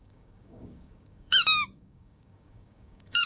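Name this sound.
squeaky toy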